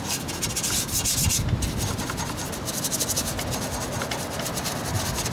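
Soft-bristled long-reach detailing brush with an angled head, scrubbing foamy all-purpose cleaner over metal engine-bay parts in quick, irregular back-and-forth strokes. The scrubbing is loudest a second or two in.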